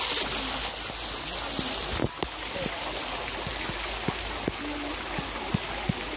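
Mineral water of the petrifying well splashing and trickling steadily down the rock face, with a handful of sharp, irregular knocks from about a third of the way in: footsteps on a wooden boardwalk.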